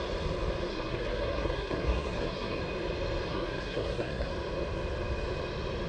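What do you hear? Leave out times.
Lockheed C-130H Hercules' four Allison T56 turboprops running on the ground: a steady whine of several held tones over a rumble.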